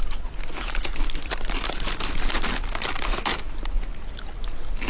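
A crisp, paper-thin cinnamon wafer crunching as it is bitten and chewed, while a clear plastic snack bag crinkles in the hand. It makes an irregular crackling of many small clicks.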